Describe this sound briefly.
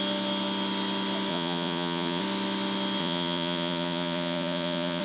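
Electric pressure washer running steadily under load with a constant hum, while the water jet hisses from the trigger gun.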